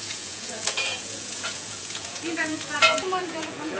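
Egg bara (lentil patties topped with egg) sizzling on a hot griddle, with scattered metal clinks and a sharp clink about three seconds in.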